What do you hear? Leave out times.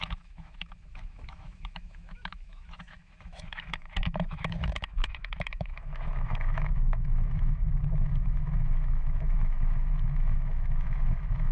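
Car driving on a wet road, heard from inside the cabin.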